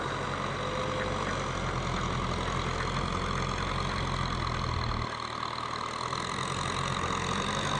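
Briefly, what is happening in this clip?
Diesel farm tractor engine running steadily under load as it pulls a rear rotary tiller through flooded paddy soil.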